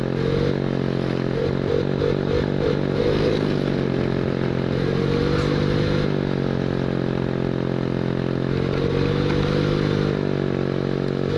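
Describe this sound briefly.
Honda Beat scooter's single-cylinder engine running through a loud aftermarket WRC racing exhaust ('mber' sound), ridden on the road. It rises in pitch again and again as the throttle opens.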